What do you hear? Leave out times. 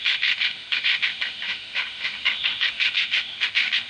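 Great blue heron nestlings begging at a feeding.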